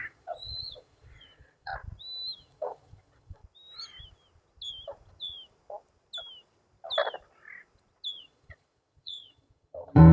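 Birds calling: a run of short, high chirps, many dipping in pitch, mixed with lower, harsher calls.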